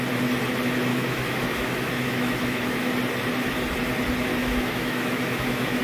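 Steady background hum with an even hiss: room tone.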